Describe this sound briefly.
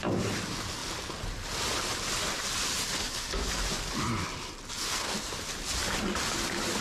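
Black plastic garbage bags rustling as they are grabbed and pulled about inside a steel dumpster, with scattered knocks of rubbish shifting.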